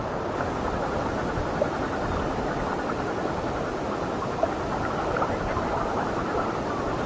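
Steady outdoor noise of wind and water on an exposed microphone, with a few faint short chirps now and then.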